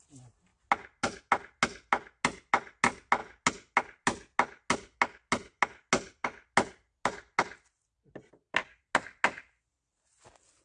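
Hammer driving a medium-size spike nail into a wooden stair frame to reinforce collapsed steps: a fast, even run of blows, about four a second, then a few slower, spaced blows near the end.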